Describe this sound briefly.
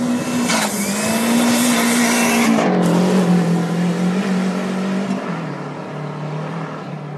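A car accelerating hard and pulling away.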